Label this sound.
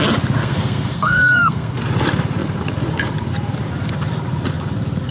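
monkey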